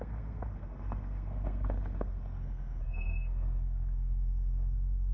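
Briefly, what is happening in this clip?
A car rolling slowly over gravel, the stones crackling and popping under its tyres over a low engine rumble that grows louder as it comes close.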